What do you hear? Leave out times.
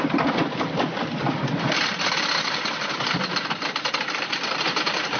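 Lift chain of a Great Coasters International wooden coaster (Lightning Racer) pulling a Millennium Flyer train up the lift hill.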